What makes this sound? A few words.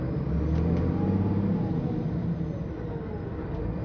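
bus engine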